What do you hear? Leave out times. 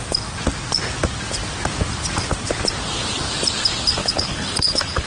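Football being juggled.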